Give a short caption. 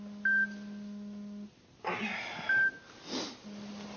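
Smartphone alarm going off.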